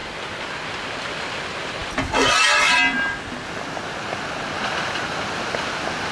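Water boiling hard around whole potatoes in an aluminium pot, a steady bubbling hiss. About two seconds in, a short loud pitched honk lasting under a second cuts across it.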